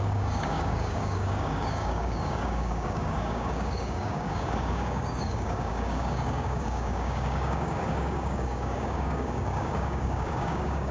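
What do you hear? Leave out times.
Saen Saep Canal passenger boat's engine running steadily and loud under way, with a constant rush of water and wind.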